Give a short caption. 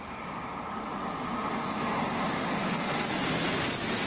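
E7 series Shinkansen bullet train running through a station at high speed without stopping.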